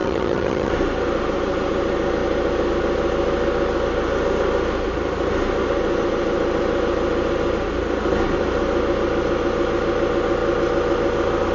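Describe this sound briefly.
Diesel engine of a John Deere 120 excavator idling steadily.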